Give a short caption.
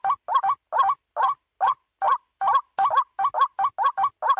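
White-breasted waterhen (ruak-ruak) calling.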